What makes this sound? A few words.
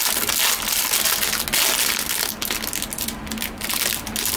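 plastic wrapper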